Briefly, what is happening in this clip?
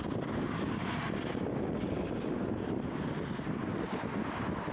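Diesel engine of a Volvo EW140D wheeled excavator running steadily while it works, lifting a flower planter on its arm.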